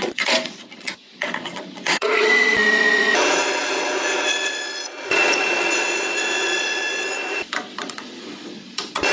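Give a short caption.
A montage of workshop sounds with abrupt cuts: sharp wooden knocks from handling pine blocks, and a dovetail bit running and cutting through a pine block with a steady whine.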